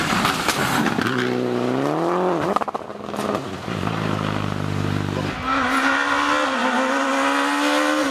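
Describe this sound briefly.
Rally car engines revving hard as one car after another drives through the stage. The engine note climbs and drops with each gear change and lift of the throttle, and sweeps up sharply a couple of times.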